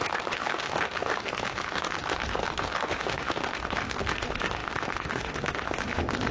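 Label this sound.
applause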